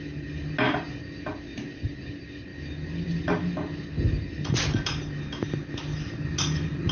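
Spoon knocking and scraping against a plate as ground roasted peanuts are emptied into a blender jar: a few sharp clinks, the loudest about half a second in.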